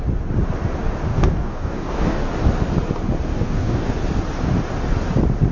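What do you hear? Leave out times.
Wind gusting on the microphone over the wash of the open sea, the noise rising and falling.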